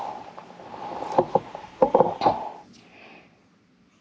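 Camera-handling rustle with several short knocks and bumps about a second and a half to two and a half seconds in, as the camera is moved about over wooden porch boards, then fading to quiet.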